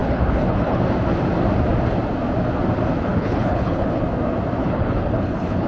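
Oigawa Railway Ikawa Line train crossing a steel truss bridge, a steady low rumble.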